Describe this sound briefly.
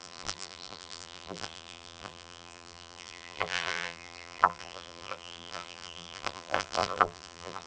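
Rain dripping in irregular, scattered sharp taps, with faint chirping bird calls now and then.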